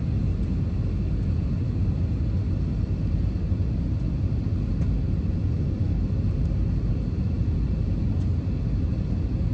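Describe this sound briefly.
Steady low rumble of an Airbus airliner's cabin on final approach: engine and airflow noise heard from inside the cabin, even and unbroken throughout.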